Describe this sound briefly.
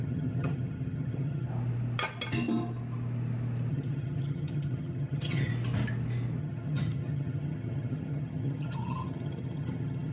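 Kitchen baking preparation: liquid poured from a glass measuring cup into a mixing bowl, with clinks of glass and dishes. A few sharp knocks.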